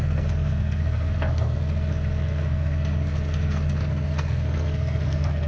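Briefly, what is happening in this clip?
Garbage truck engine running with a steady whine over it, while trash crunches and cracks in the hopper as it is compacted.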